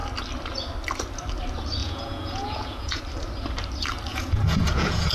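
Close-up mouth sounds of a person eating rice with her fingers: scattered small wet clicks and smacks of chewing and finger-licking, getting louder about four and a half seconds in.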